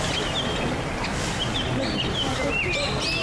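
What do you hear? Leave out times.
Small songbirds chirping: many short, high calls one after another over a steady outdoor hiss.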